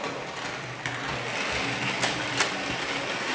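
Märklin model train running on metal track: a steady motor whirr and rolling noise with a low hum underneath, and two sharp clicks a little past halfway.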